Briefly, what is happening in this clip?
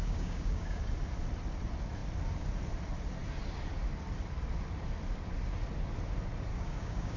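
Steady road noise inside a moving car's cabin: low engine and tyre rumble.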